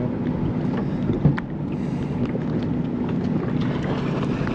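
Boat motor running steadily, with wind noise on the microphone. A single sharp knock about one and a half seconds in.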